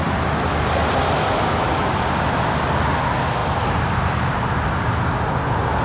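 Outdoor ambience: a steady, high-pitched insect trill over a faint low background rumble.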